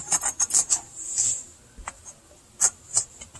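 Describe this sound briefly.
Kittens moving about and pawing at paper and plastic coin flips and stands.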